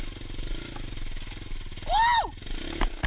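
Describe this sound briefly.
Dirt bike engine running under throttle over a rough trail.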